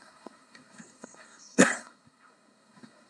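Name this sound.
dog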